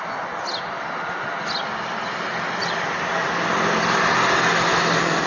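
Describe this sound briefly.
School bus engine running as the bus drives up the road and passes.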